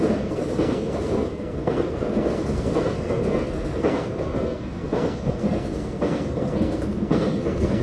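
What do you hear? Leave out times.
Running noise of a JR Kyushu 817-series electric train heard from inside the carriage: a steady rumble of wheels on track with the clickety-clack of the rail joints.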